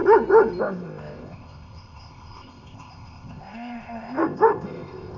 Epar.Od. Chanion - Sougias, Kandanos Selinos 730 09, Greece - sheep bells and dogs
just before evening, the dogs barks mix with the sheep's bells and baa's in this rural beautiful mountain side. (44,100 16 bit Roland R-05 stereo rec)